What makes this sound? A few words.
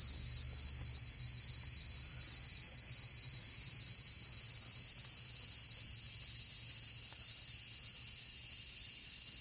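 insects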